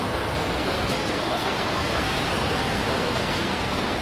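Steady wash of outdoor noise: surf breaking on the beach mixed with the murmur of a crowd.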